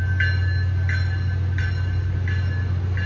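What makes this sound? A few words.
train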